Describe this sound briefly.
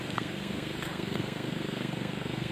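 Strong wind blowing steadily, with a steady low, fluttering hum underneath.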